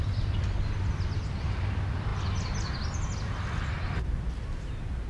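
Wind rumbling on the microphone, with a fishing reel being cranked to retrieve line after a cast; the cranking stops suddenly about three and a half seconds in.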